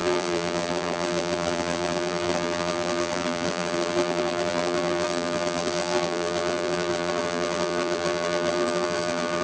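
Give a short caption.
Haas Super Mini Mill CNC machining cell running with flood coolant, a steady whir and hiss with a few steady hum tones.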